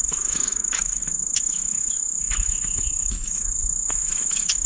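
Insects shrilling in one steady high-pitched drone, with scattered faint ticks over it.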